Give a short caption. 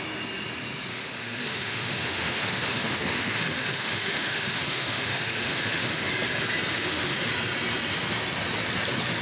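Two 3ES5K 'Ermak' electric locomotives heading a heavy double freight train.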